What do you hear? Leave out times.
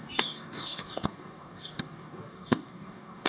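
Birds chirping in short, high, gliding chirps.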